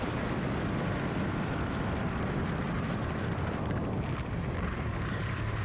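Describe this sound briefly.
Ducati Monster 1200R's V-twin engine at high revs on a track lap, with heavy wind rush at speed.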